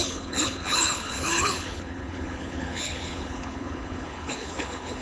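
Nitro engine of a Kyosho MP9 1/8-scale RC buggy running on a dirt track: a steady drone, with pitch swinging up and down in the first two seconds.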